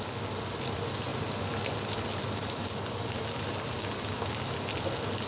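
Garlic cloves, ginger slices, coriander stems and whole spices sizzling in hot sesame oil in a stainless steel wok: a steady hiss with scattered crackles, the aromatics frying before the sauce goes in.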